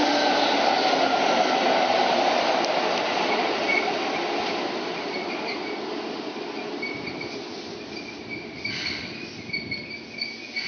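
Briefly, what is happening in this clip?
Seibu 2000-series electric commuter train approaching and running past close by, its motors whining in a falling pitch as it slows.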